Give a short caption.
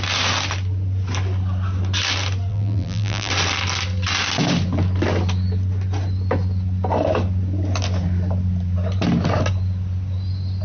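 A pile of loose metal screws, bolts and washers poured out of a plastic container onto a table top.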